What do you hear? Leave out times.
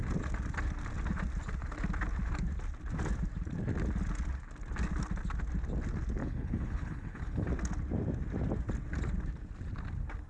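Mountain bike running fast downhill on a dry, rocky dirt trail: wind buffeting the microphone with the tyres rolling over dirt and stones and the bike rattling and clicking over the bumps.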